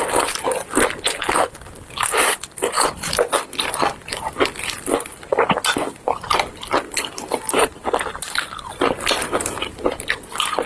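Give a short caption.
Close-miked biting, crunching and chewing of crispy sauce-coated fried chicken: a dense, irregular run of crackling crunches that keeps going without pause.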